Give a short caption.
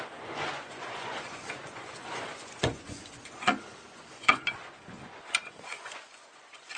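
Flat screwdriver prying and scraping at rusted rear brake pads stuck tight in the caliper bracket of a 2009 Hyundai Elantra: irregular metal clicks, clinks and scrapes.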